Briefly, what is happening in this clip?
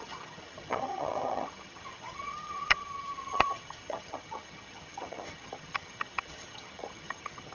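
Chickens clucking in short calls scattered throughout.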